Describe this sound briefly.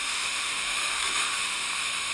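Rushing whitewater of a shallow, rocky mountain river at low water, heard from a kayak running the rapids.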